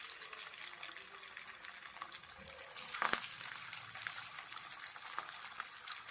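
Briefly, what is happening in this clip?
Hara bhara (spinach and pea) kebab patties deep-frying in hot oil in a kadai: a steady sizzling hiss with fine crackling.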